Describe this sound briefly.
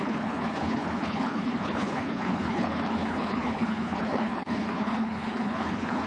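Steady drone of heavy demolition machinery: the diesel engine of a Hitachi high-reach demolition excavator and a dust-suppression mist cannon running together, with a strong low hum.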